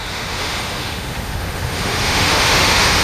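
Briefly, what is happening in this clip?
Sea waves washing onto the beach.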